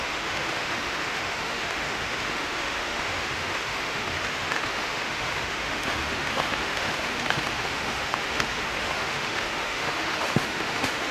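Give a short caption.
Steady rain falling in a cedar forest: an even hiss, with scattered single drops landing close by.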